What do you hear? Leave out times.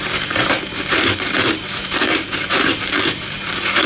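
Hard clear ice being bitten and chewed.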